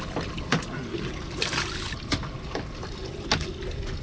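Steady low rumble of wind and water around a small fishing boat at sea, with a handful of sharp, irregular clicks and knocks from the boat and tackle as a fish is reeled in.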